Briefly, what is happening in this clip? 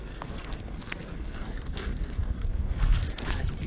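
Sea water sloshing and lapping around a fishing kayak, with wind rumbling on the microphone: a steady noisy wash.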